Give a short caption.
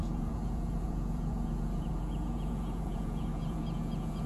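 Steady drone of a harbour ferry's engine heard from the open deck, with wind and water noise.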